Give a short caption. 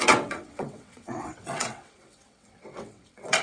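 Irregular knocks, clinks and scrapes of metal as a plate heat exchanger is worked into place against the pipework and frame inside a Worcester Greenstar combi boiler.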